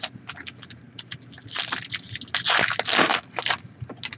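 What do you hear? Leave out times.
Foil trading-card packs and a cardboard card box being handled, heard as irregular short crinkling and rustling bursts with quiet gaps between them.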